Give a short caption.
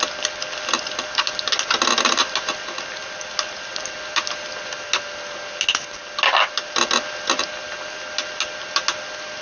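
Chicken in paprika sauce simmering in a lidded frying pan.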